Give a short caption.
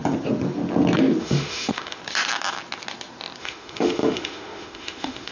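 U8 smartwatch's plastic case being handled and pried apart by hand: irregular scraping and rubbing of plastic.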